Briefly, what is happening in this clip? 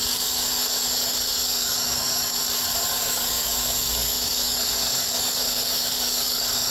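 Electric hand blender with a whisk attachment running continuously at one steady speed, whisking pancake batter: a steady, high motor whine.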